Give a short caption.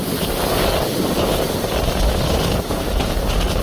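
Strong wind of about 60 km/h buffeting the microphone in gusts, over the wash of sea waves.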